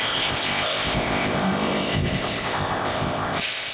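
Semi-truck running as its trailer's tandem wheels ride up on a concrete curb, with a short hiss of air from the air brakes about three seconds in.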